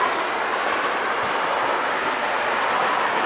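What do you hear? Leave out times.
Passenger train of blue-and-white ČD coaches rolling past, with steady rail noise, clickety-clack of wheels over rail joints and points, and thin squealing tones.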